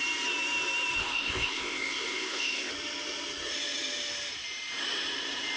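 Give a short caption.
Electric drive motors and gearboxes of a radio-controlled Liebherr LR 634 crawler loader whining as it works, the pitch shifting as it moves.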